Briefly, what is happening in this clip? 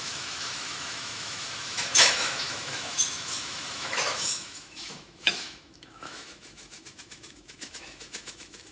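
Plates and cutlery clinking on a wooden dining table: several separate sharp clinks with lighter small taps between them, as food is served and steak is cut with knife and fork.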